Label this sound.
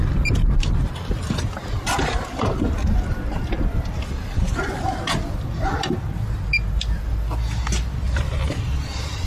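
paint thickness gauge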